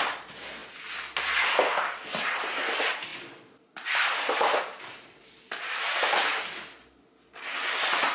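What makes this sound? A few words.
carpet cleaning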